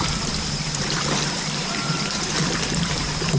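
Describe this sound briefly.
Water lapping and trickling against a fishing kayak's hull, with an uneven low rumble of wind on the microphone and a faint, steady high tone.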